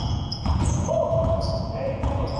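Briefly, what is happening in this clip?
Basketball bouncing on a hardwood gym floor, with sneakers squeaking and players calling out indistinctly, echoing in a large hall.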